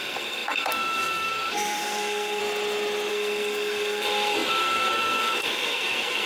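Creality CR-10S 3D printer's stepper motors whining at a steady pitch as the print head and bed drive to the next bed-leveling corner, in several moves that each hold their own pitch and stop a little after five seconds in. Two sharp clicks sound about half a second in, over the steady noise of the printer's fans.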